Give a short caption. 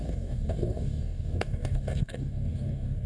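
Peugeot 106 1.4 XSi's four-cylinder petrol engine heard from inside the cabin, driven hard, its pitch rising and dropping with the gear changes.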